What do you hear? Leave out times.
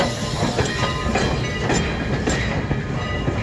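Steam-hauled passenger train rolling past at a platform: steel wheels clacking and clanking over the rail joints in an irregular run of sharp knocks.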